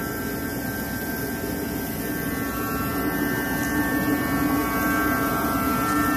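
Forced-air kerosene heater running steadily with a constant rushing noise and hum, slowly getting louder.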